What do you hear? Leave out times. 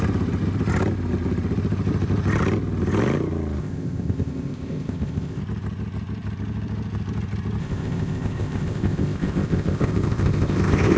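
Mud Buddy Sport V 44 mud motor's engine starting and running loud through an unbaffled VooDoo Performance exhaust.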